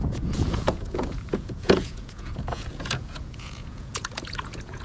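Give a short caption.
Light knocks and clicks of fishing gear being handled in a plastic fishing kayak, over a steady low rumble.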